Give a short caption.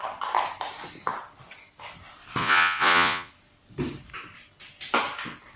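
Cat batting a small cardboard cigarette pack across a wooden floor: irregular scuffs, skids and taps from the pack and the cat's paws.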